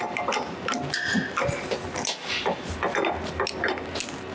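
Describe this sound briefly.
Steel tool-holder parts clinking and clicking as a collet chuck's nut and collet are handled, unscrewed and refitted by hand: a long run of light metal taps and knocks, some with a short ring.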